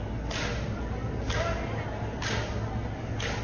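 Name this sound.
percussion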